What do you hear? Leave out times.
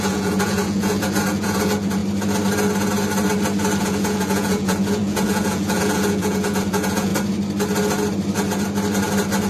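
Electric dough-kneading machine running with a steady motor hum, its hook working flour and water into bread dough.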